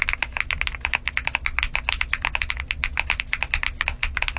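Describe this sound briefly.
Typing on an iNKC65 aluminium-cased, gasket-mount 65% mechanical keyboard with Akko × MMD Starfish Princess switches and Cherry-profile dye-sub PBT keycaps.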